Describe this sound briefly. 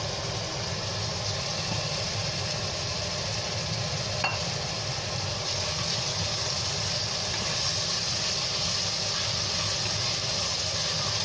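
Chopped red capsicum and onions sizzling in hot oil in a stainless steel pot, stirred with a wooden spatula, over a steady low hum.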